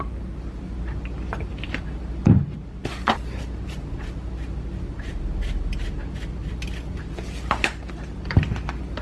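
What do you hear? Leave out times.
Kitchen scissors snipping and plastic food packaging crinkling and tearing as it is cut open and peeled from raw beef. Scattered light clicks and knocks follow.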